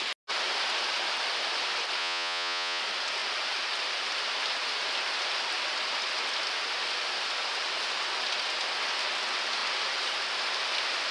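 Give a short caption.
Heavy rain pouring steadily onto trees and banana leaves, an even hiss without letup.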